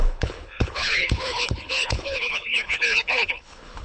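Close-range gunfire in a trench fight: single shots cracking at irregular intervals, about two a second, with a man's voice shouting over them from about a second in until near the end.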